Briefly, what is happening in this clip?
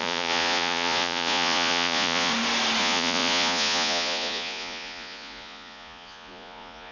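Pro Stock pulling tractor's turbocharged diesel engine making a full-power pull on the sled.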